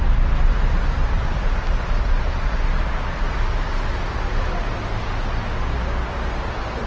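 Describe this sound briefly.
Jet engines of a ULS Cargo Airbus A310 freighter at takeoff thrust during its takeoff roll.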